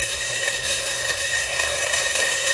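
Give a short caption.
Many metal sewing-machine bobbins rattling and chattering together in a vibrating metal pan, over a steady machine buzz.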